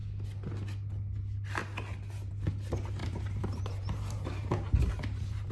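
Hands handling and opening a stiff cardboard watch box: a run of taps, clicks and scrapes of card, with a longer rubbing swish near the end. A steady low hum runs underneath.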